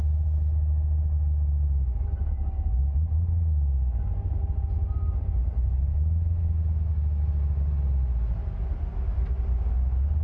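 Ford Mustang's engine idling loudly as the car creeps forward at walking pace, heard from inside the cabin; the note dips and swells slightly twice with small changes of throttle.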